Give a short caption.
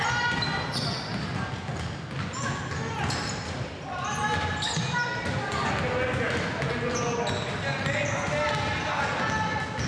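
Basketball dribbled and bounced on a wooden sports-hall floor during play, with players' and spectators' voices calling out throughout.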